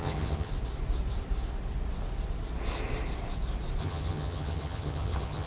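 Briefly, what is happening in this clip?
Pencil shading on paper: a steady scratchy rubbing of graphite strokes going back and forth, louder in a few short spells.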